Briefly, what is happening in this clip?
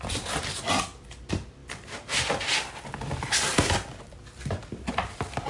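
Paper and plastic packaging rustling and crinkling in irregular bursts as it is handled and opened.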